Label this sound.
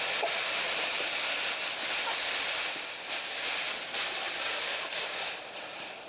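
chicken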